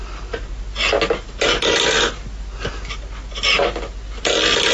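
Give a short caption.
A stainless steel pet bowl being pawed across a wooden floor, scraping and clattering in irregular bursts.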